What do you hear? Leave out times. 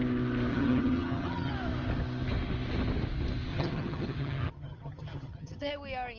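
Outboard motor of an inflatable dinghy running steadily at speed across open water, with wind rushing on the microphone.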